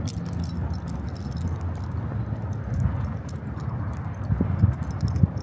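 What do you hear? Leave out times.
Light metallic jingling and clinking from a walking dog's leash hardware, coming and going, over a low background rumble.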